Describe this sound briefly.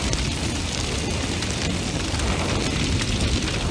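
A flame burning: a steady rushing noise over a deep low rumble, with no distinct pops.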